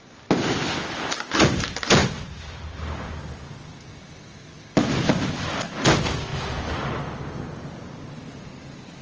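Fireworks shells going off from ground mortar racks: a sudden loud bang about half a second in, then a quick run of sharp bangs, and another cluster of bangs about five seconds in, each fading away.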